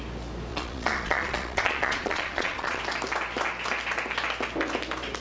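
Audience clapping, starting about a second in.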